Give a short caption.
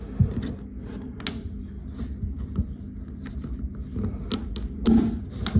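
Small plastic cable clips being handled and snapped onto a thin cable: scattered sharp clicks with light rubbing and scraping between them.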